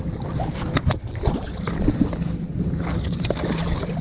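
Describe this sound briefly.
Lake water splashing and sloshing as a landing net is dipped in to scoop a hooked trout. Scattered knocks and a steady low rumble come from a body-worn camera being jostled over the rocks.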